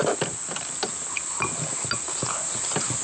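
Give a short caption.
Eating at a table: spoons and chopsticks clicking and scraping on bowls, with chewing, over a steady high-pitched insect drone.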